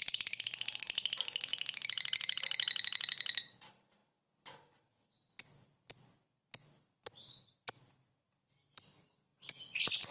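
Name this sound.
lovebird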